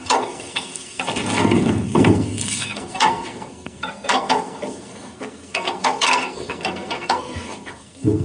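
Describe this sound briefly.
Irregular metallic clicks and knocks of a wrench working the bolts under a concrete mixer.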